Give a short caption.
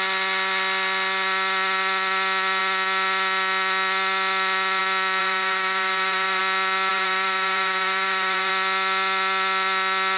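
Vaclife VL738 portable tire inflator's small electric air compressor running steadily with an even, buzzing hum, pumping up a car tire as the pressure builds.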